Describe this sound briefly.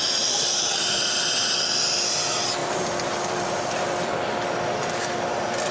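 CNC router with a 5 hp spindle machining a hard plastic orthotic blank, cutting around the part's final holding tabs: a steady spindle whine with a constant machining noise.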